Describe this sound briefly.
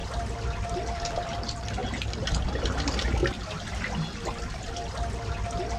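Small waves lapping and trickling at a rocky shoreline, with a low rumble underneath and scattered small splashes.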